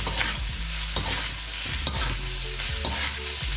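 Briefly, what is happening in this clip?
Fried rice sizzling in a hot stainless steel skillet while a metal spoon stirs and scrapes it against the pan.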